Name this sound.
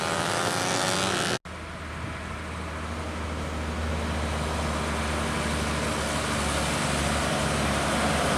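truck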